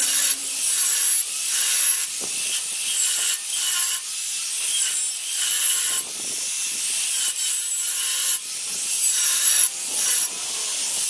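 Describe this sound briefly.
Makita angle grinder with a flap disc grinding rust off the steel plate of an old air compressor tank: a harsh abrasive scrape over the motor's whine.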